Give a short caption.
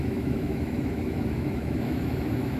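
VR Class Sr3 (Siemens Vectron) electric locomotive standing at the platform, running with a steady mechanical hum.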